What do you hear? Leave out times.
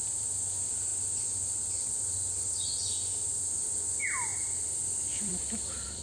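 Steady high-pitched insect chorus, the dominant sound throughout.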